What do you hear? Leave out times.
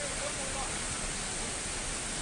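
Large waterfall in full monsoon flow: a steady, heavy rush of falling water that covers the whole range from low to high, with no pauses.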